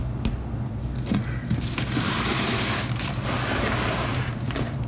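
Rustling of a folded cotton shirt and plastic wrap being handled, with a longer rustle about two seconds in and a few light clicks and taps. A steady low hum runs underneath.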